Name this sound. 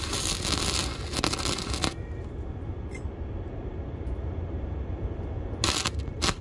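arc welder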